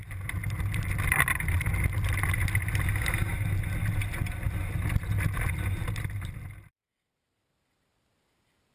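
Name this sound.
billiard balls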